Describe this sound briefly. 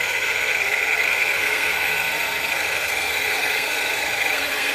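Radio-controlled scale Cat wheel loader driving and working its bucket: a steady whine of its small electric motors and gearing throughout, with a lower hum that cuts in and out several times.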